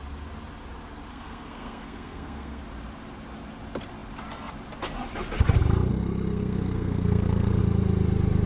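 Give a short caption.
Toyota GR Yaris's 1.6-litre turbocharged three-cylinder engine being push-button started.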